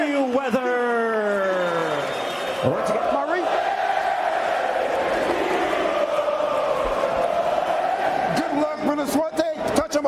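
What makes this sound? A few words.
ring announcer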